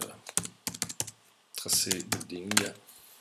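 Typing on a computer keyboard: two short runs of key clicks as a word is typed, the second starting about one and a half seconds in.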